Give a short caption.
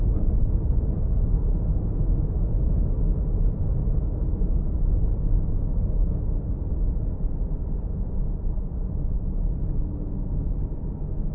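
Steady low rumble of a car driving, heard from inside the cabin: tyre and engine noise, with a few faint shifts in pitch.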